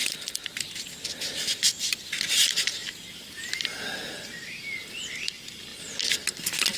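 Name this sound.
handling noise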